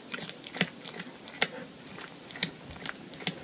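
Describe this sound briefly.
Domestic cat chewing a baby rabbit carcass, crunching through its bones.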